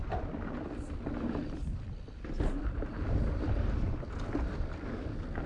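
Wind rushing over the microphone with tyre noise from a Deviate Highlander trail bike rolling over a dirt trail, and a few short knocks and rattles from the bike.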